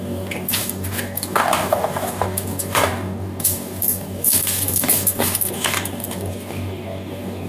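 Scattered clicks and knocks of spice containers and a spoon being handled and set down on a kitchen counter, over a steady low hum.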